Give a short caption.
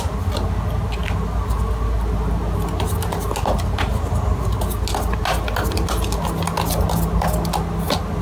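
Tarot cards being shuffled and handled.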